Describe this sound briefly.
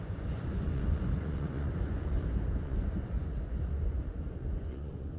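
Freight train autorack cars rolling past: a steady rumble of steel wheels on rail with scattered clicks.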